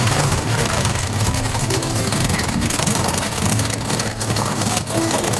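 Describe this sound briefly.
Open-sided safari truck driving along a gravel road.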